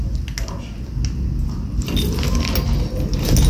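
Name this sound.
chandelier crystals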